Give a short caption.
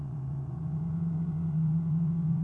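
Honda XLR250R's single-cylinder four-stroke engine running steadily under way.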